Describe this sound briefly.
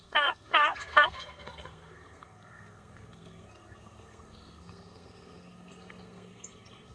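Wild Rio Grande turkey gobbler gobbling.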